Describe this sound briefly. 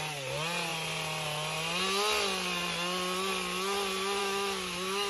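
Two-stroke chainsaw running at high revs while carving into a wooden log.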